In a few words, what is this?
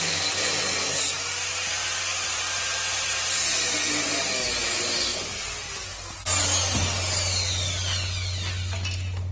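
power tool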